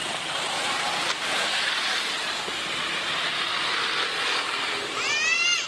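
A young macaque gives one short, high-pitched squeal that rises in pitch near the end, over a steady rushing background noise, with a single sharp click about a second in.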